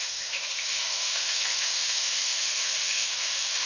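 Ginger-garlic paste frying in hot oil with whole cloves and cardamom in a wok: a steady sizzle as the paste's moisture hits the oil, stirred with a wooden spatula.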